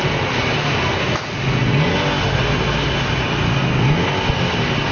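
An engine running steadily under a dense hiss, its low pitch rising briefly about every two seconds.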